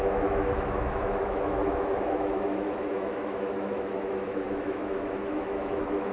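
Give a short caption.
US Air Force C-130J Super Hercules taxiing on its four Rolls-Royce AE2100 turboprops with six-blade propellers.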